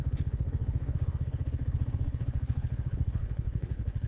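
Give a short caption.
Motorcycle engine running as the bike is ridden, its exhaust a steady, rapid, even beat.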